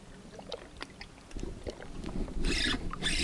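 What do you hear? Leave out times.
Spinning reel and rod working against a freshly hooked fish.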